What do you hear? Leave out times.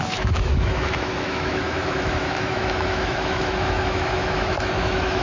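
A Hyundai Grand i10 hatchback drives slowly up a rocky dry riverbed track.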